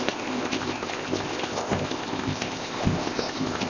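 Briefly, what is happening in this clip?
Muddy rainwater runoff rushing down a dirt-road channel over stones, a steady rush of flowing water.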